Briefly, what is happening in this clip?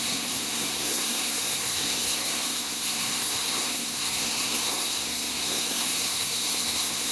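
Horizontal band sawmill cutting through a log, its blade and motor making a loud, steady, high-pitched whine and hiss.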